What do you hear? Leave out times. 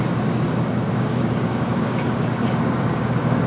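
Car engine idling steadily.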